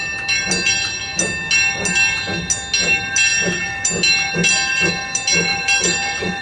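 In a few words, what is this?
crossing bell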